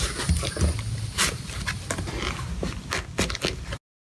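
Leather armrest cover being pulled and peeled off a car seat armrest: uneven rubbing and scuffing of leather, with a sharp click about one and a half seconds in and a louder one near the three-second mark.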